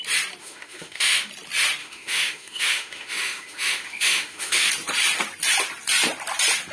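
Water splashing in a small inflatable paddling pool as children slap and kick at it, in repeated short splashes that come faster in the second half, over the steady hiss of a garden hose filling the pool.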